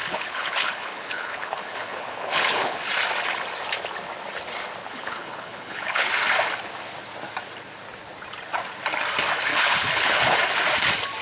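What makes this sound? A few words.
elephant feeding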